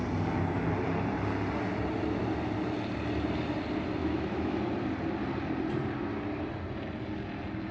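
A pack of dirt-track race cars running laps together, many engines droning at once, a little quieter near the end.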